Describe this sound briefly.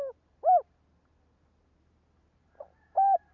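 Spotted dove cooing.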